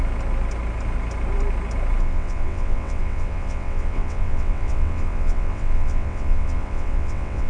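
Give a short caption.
Low, steady rumble of a car idling while stopped in traffic, picked up by a dashcam mic inside the cabin.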